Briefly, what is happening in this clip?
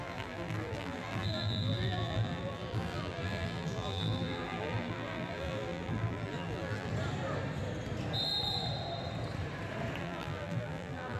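A basketball game in a gym: the ball bouncing on the hardwood court and voices of players, coaches and spectators echoing in the hall. Several short, high squeaks come and go.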